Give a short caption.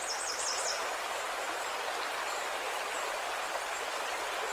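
River water flowing steadily: a continuous, even rush.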